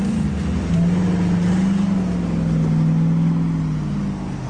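Hummer H2's V8 engine under load as the lifted truck drives through deep mud and water, its note rising and falling with the throttle and easing off near the end, over the splash and churn of the tyres.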